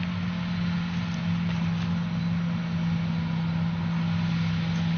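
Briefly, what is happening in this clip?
John Deere 8245R tractor's six-cylinder diesel engine running steadily under load while pulling a Case IH chisel plow, a constant low drone that grows steadily louder as the tractor approaches.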